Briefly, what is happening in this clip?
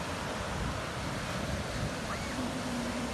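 Ocean surf breaking and washing up a sandy beach in a steady rush, with wind rumbling on the microphone.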